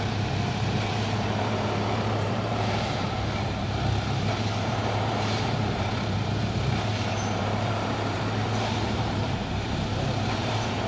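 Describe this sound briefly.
Plasser Duomatic 09-32 C track tamping machine's diesel engine running steadily with a strong low hum.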